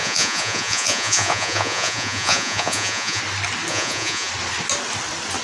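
A handful of faint, scattered clicks and taps from multimeter probe tips touching component legs on a TV circuit board, over a faint low hum.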